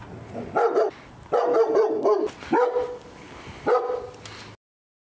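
German Shepherd-type dog barking, about six loud barks in quick clusters, before the sound cuts off abruptly near the end.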